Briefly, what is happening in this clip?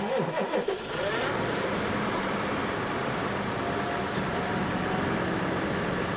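John Deere tractor's diesel engine cold-starting.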